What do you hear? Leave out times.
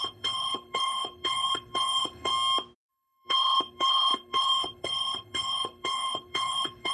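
Alarm-clock beeping signalling that a countdown timer has run out.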